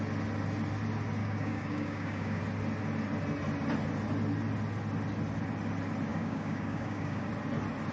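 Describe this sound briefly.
A heavy engine drones steadily with a strong low hum and no break or change.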